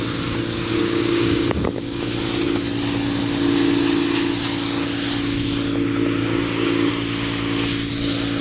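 Pressure washer running steadily: an engine drone under the hiss of the high-pressure spray on brick pavers, with a short knock about one and a half seconds in.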